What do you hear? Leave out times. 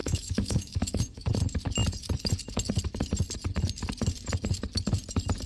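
Two horses galloping.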